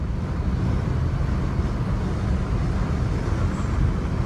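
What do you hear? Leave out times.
Steady road, wind and engine noise inside a Ford Thunderbird cruising at freeway speed.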